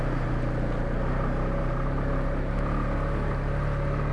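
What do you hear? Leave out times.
ATV engine running at a steady, moderate speed while riding a trail, with a few brief clicks and knocks scattered through.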